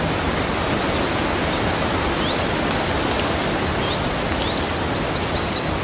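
Forest ambience: a steady, even hiss, with a few faint, high bird chirps and a short trill about halfway through.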